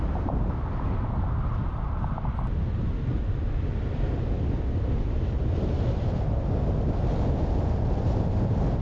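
Steady low rumble of a car driving along a city street: tyre and road noise with wind buffeting the microphone.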